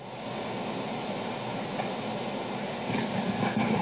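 Steady, even background noise, a low rumbling room tone with no speech in it.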